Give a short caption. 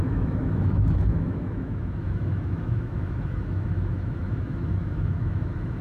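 Inside a moving car.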